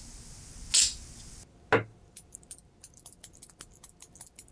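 A short squirt of aerosol penetrating lube about a second in. After a knock, there is rapid, high-pitched metallic clicking from the 30-tooth Snap-on F-71-D ratchet mechanism as it is worked back and forth to draw the lube in.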